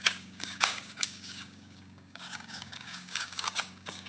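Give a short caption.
Hands handling plastic drone accessories and packaging.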